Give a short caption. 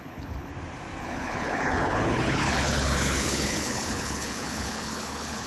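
A vehicle passing on a wet road.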